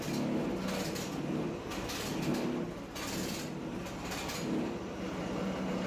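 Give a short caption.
212cc Predator single-cylinder four-stroke engine on a homemade buggy, running and revved up and down repeatedly while its clutch pulls against the drive. The buggy strains without moving off, which the owner puts down to gearing too high for the engine.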